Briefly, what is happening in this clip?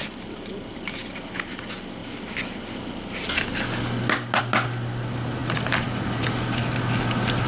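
Handling noise: Burris XTR Signature scope rings and their clear plastic hard case being knocked and set down.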